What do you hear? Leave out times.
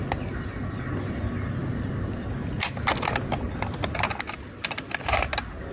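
Small scattered clicks and taps as a die-cast toy ambulance is handled and its doors are worked, with a few sharper clicks among them.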